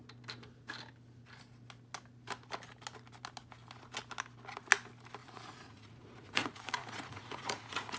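Clear plastic blister packaging crinkling and crackling in the hands as a small toy figure and armchair are worked out of it, with irregular clicks and one sharp snap about four and a half seconds in.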